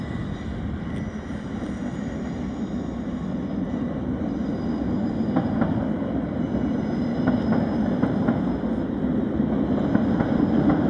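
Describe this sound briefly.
Three coupled NS Koploper (ICM) electric multiple units running through the station. The wheels click over rail joints and points as the train draws level, and the running noise grows steadily louder.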